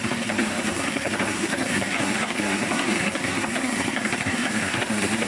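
Drag-race motorcycle engines idling at the start line, a steady even run with no revving.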